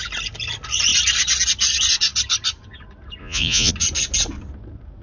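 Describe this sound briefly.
Budgerigars chattering and warbling: a dense stream of quick chirps and squawks, broken by a few short pauses.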